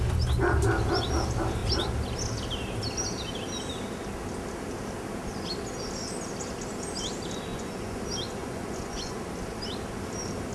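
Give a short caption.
Birds chirping in an outdoor country ambience.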